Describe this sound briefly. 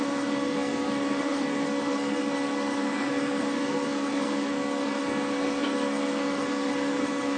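Steady electrical hum made of several fixed tones over a constant hiss, unchanging throughout: the recording's background noise floor.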